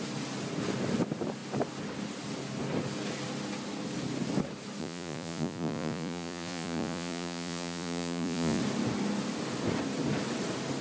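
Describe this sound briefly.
Speedboat engine running steadily at speed, with water rushing past the hull and wind buffeting the microphone. Frequent short knocks come through the whole time.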